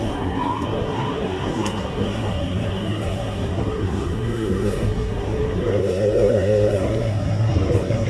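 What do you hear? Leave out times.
A JR West 225 series electric train, heard from inside the car: several thin motor whines rise slowly in pitch as it picks up speed, over the steady rumble of wheels on rail.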